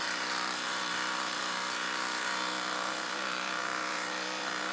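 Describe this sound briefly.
DeWalt DCF890 cordless 3/8-inch impact wrench, converted to a 1/4-inch hex chuck, hammering steadily without a break as it drives a long screw into a wooden log.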